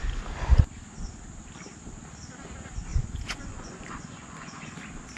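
Steady high-pitched insect drone of a swamp forest, with faint regular chirps about twice a second. A low thump from the gear being handled about half a second in is the loudest sound.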